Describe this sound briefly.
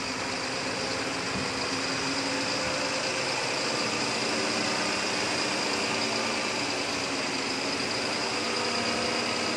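Truck engine running steadily while its hydraulic hook-lift arm lowers a large container, with a steady high whine over it and the engine pitch wavering slowly as the load changes.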